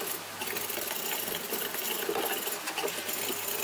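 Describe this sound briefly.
A brush and fingertips working over the pitted steel shell of a helmet: quick scratchy dabbing and rubbing, broken by irregular sharp clicks and taps.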